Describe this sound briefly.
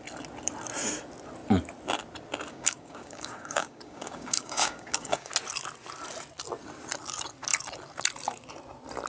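A person chewing boiled frogs close to the microphone: wet chewing with many short, sharp crunches.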